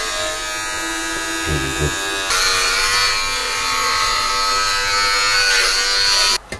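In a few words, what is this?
hair clippers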